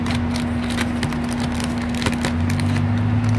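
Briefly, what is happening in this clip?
Baseball cards being handled and flipped through: scattered light clicks and rustles of card stock, over a steady low hum.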